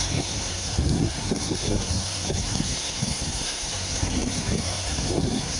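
Tri-axle dump truck's diesel engine running as its hydraulic hoist raises the loaded box: a steady low hum with an uneven low rumble over it.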